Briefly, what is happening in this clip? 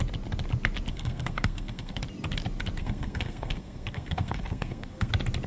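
Continuous fast typing on a Monsgeek M1W aluminium mechanical keyboard with Outemu Lime/Lemon silent tactile switches: a dense, unbroken stream of muted keystrokes.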